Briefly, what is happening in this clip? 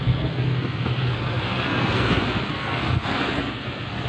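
Steady rush of wind and road noise from a moving vehicle, over a constant low engine hum.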